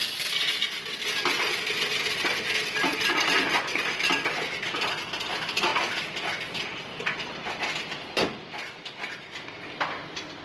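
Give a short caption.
Coins tipped into a coin-counting kiosk and rattling and clinking through its sorter.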